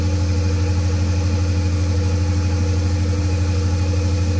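Large natural-gas generator engine running steadily under a load of about 200 kW: a constant deep drone with a steady higher hum above it.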